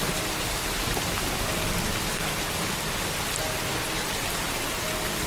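Steady heavy rain falling on the ground, an even hiss with scattered sharp drop ticks.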